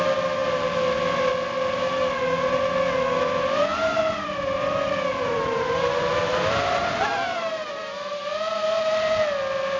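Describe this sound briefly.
Walkera F210 racing quadcopter's motors and propellers whining, recorded by the camera on the drone.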